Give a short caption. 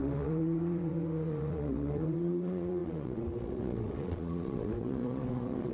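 Mini jet boat's engine running under way, heard from on board.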